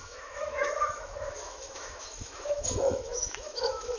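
Dogs whining and barking faintly, with short high bird chirps in the second half.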